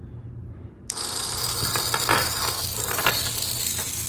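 Small RoboThink hobby gear motors switched on by a simple switch module, starting suddenly about a second in and running with a steady high whir and a few clicks.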